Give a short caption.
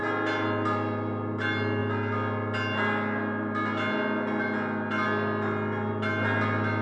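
Solemn full peal of five church bells cast by Prospero Barigozzi in 1928, fixed to their headstocks and rung by hand-swinging the clappers against them.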